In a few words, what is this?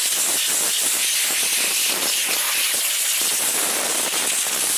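air blow gun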